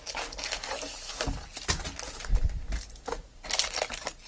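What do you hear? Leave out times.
Trading-card pack wrappers rustling and crinkling as they are handled, with the cardboard hobby box being moved about and packs torn open by hand.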